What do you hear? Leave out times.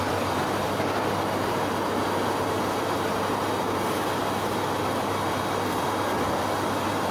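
Steady background noise: an even hiss with a faint low hum, without distinct handling sounds.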